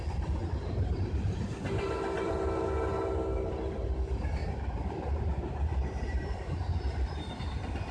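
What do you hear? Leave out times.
A long freight train of tank cars and boxcars rolling past, a steady rumble with wheel clatter.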